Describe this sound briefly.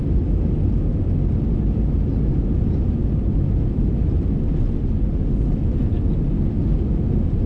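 Airbus A320 takeoff roll heard from inside the cabin: a steady, loud low rumble of the two CFM engines at takeoff thrust, mixed with the wheels running on the runway.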